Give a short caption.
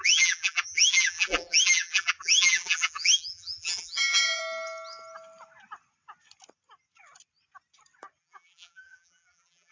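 Grey francolin calling.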